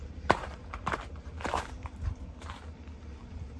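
Footsteps crunching on a dirt and gravel yard, about four steps at a walking pace, over a low steady rumble.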